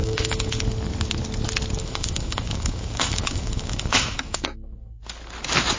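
Campfire crackling, with sharp irregular pops of burning wood, cutting off suddenly about five seconds in.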